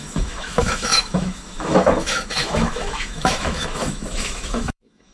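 Clatter of cookware and utensils: a string of sharp knocks and clinks as dishes and pots are handled. It cuts off suddenly about four and a half seconds in, leaving a much quieter background.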